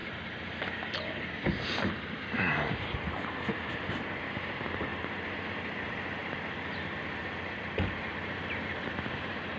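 Car engine idling steadily, with a few light knocks early on and one sharp thump about eight seconds in.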